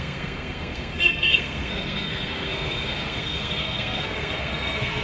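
Steady road-traffic rumble with two short vehicle-horn toots about a second in.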